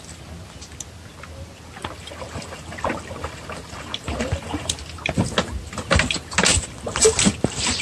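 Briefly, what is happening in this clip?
A wooden boat being poled through shallow water.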